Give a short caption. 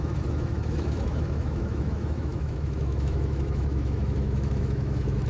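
Cat 3406E inline-six diesel of a Freightliner FLD120 truck running at road speed, heard inside the cab as a steady low drone mixed with road noise.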